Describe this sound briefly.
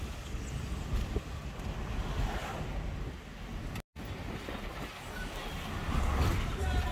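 Taxi car driving along a road, heard from inside: a steady low rumble of engine and tyres.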